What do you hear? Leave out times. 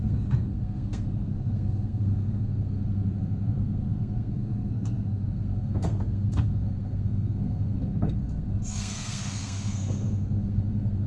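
Regional passenger train heard from the driver's cab.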